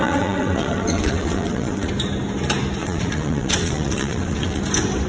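Metal lever handle and lock of a wooden door being worked by hand: scattered small clicks and rattles, over a faint steady hum.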